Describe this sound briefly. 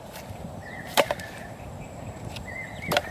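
Dry wood and bark pieces knocking together as they are laid on a small pile on the ground: sharp knocks, several in quick pairs.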